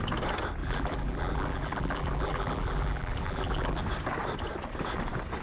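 Mountain bike ridden down a rough trail: wind buffeting the microphone over the noise of tyres on dirt and rock, with the bike rattling in many small knocks over the bumps.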